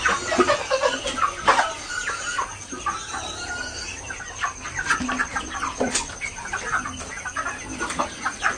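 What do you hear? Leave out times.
A flock of broiler chickens clucking and calling, many short overlapping calls at once.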